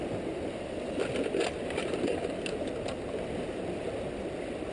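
A few light clicks and knocks of camp cooking gear being handled, clustered between about one and three seconds in, over a steady low background rush.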